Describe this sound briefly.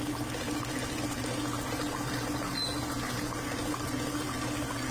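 Electric stand mixer running steadily, its whisk beating a liquid cheesecake batter in a stainless steel bowl: a constant motor hum with the wet churning of the batter. This is the final beating to bring the mixture to an even consistency.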